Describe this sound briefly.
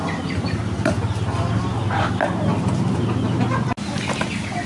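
Cleaver chopping through raw cow legs on a round wooden chopping block.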